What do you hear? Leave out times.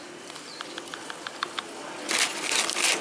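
Potting soil scooped with a small metal trowel and sprinkled and spread over a plastic basin to cover sown seeds thinly.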